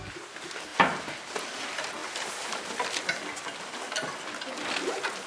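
Classroom bustle as pupils pack their bags and get up from their desks: scattered knocks, clicks and rustling, with one sharper knock about a second in.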